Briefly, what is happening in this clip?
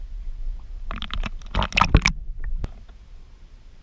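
Water sloshing and splashing against a camera held at the water's surface, with scattered clicks and knocks.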